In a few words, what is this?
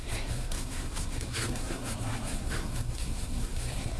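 gua sha tool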